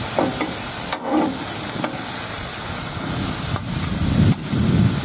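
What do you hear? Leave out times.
Ground beef and onions sizzling on a steel Blackstone flat-top griddle, with a metal spatula scraping across the plate and a few sharp clicks as it pushes and chops the meat.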